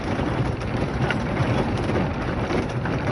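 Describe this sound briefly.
A vehicle driving on a rough dirt and gravel track, heard from inside the cabin: a steady engine and road noise with constant crunching and rattling from the tyres on the loose surface.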